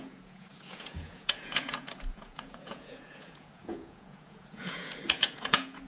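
Torque wrench ratchet clicking in two short runs, about one and a half seconds in and again near the end, as a main bearing cap bolt is tightened.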